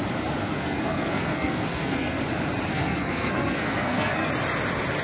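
Ocean surf washing up a sandy beach: a steady rush of breaking waves and foaming backwash.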